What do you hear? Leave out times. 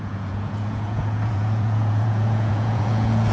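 Road traffic passing on the bridge roadway.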